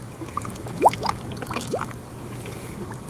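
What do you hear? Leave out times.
Red Toyota coolant draining from a funnel into a Prius's cooling system, with scattered gurgles and bubble pops as trapped air burps up through it. Squeezing the radiator hose has broken the air lock that was holding the coolant in the funnel.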